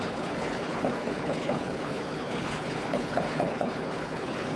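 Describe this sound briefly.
Steady loud rushing background noise.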